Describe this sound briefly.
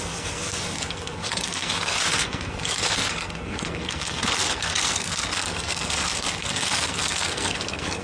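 Thin plastic bags rustling and crinkling in irregular bursts as they are handled and opened.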